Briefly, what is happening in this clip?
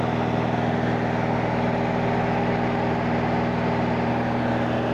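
Small twin-engine propeller plane's engines and propellers running at high power, heard from inside the cabin during takeoff and climb: a loud, steady drone.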